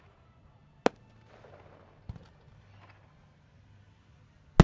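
Aerial fireworks shells bursting overhead: a sharp bang about a second in, a weaker one a second later, and the loudest bang near the end.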